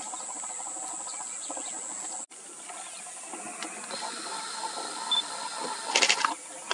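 Grassland ambience dominated by a steady, high-pitched insect drone, with a short burst of clicking and rustling about six seconds in and a brief cut in the sound about two seconds in.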